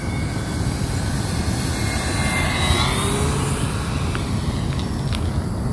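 Electric RC model warbird (Flightline LA-7) flying past overhead. The motor and propeller whine rises in pitch and then falls as it passes, loudest about halfway through, over steady wind rumble.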